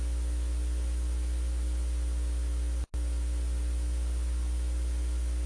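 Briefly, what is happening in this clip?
Steady low electrical mains hum with hiss and a few faint steady tones, with no speech.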